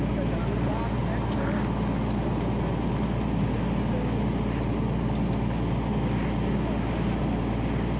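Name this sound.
fire engine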